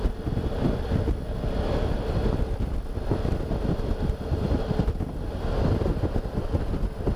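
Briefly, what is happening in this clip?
Wind buffeting the microphone of a motorcycle cruising at highway speed, with the bike's engine running steadily underneath.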